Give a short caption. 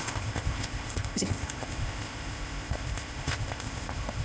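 Scattered computer mouse clicks at an irregular pace, with a few louder ones, over a steady low electrical hum.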